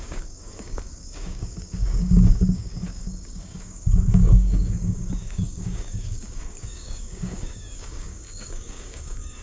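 Footsteps of someone walking on a marsh hike under a steady high-pitched chorus of crickets and other insects. Two low rumbles about two and four seconds in are the loudest sounds, and a run of short falling chirps follows a few seconds later.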